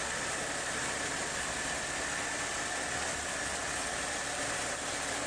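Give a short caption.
Homemade band sawmill running steadily, its band blade sawing through a large old teak log, with a steady high whine over the machine noise.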